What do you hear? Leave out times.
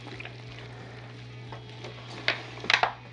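Gloved hands pulling apart a smoked pork butt in a disposable aluminium pan: soft wet squishing and tearing of the meat over a steady low hum.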